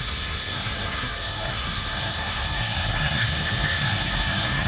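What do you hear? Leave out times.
Distant Airbus A380 jet engines, four Rolls-Royce Trent 900 turbofans, running with a whine that slowly rises in pitch over a low rumble.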